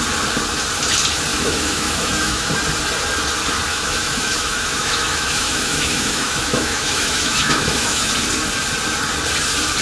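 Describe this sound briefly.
Bathroom sink tap running steadily, warm water splashing as a beard is wetted under it.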